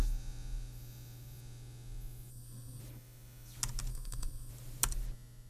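Typing on a computer keyboard: a few scattered key clicks near the start and a cluster about three and a half to four and a half seconds in, over a steady low hum.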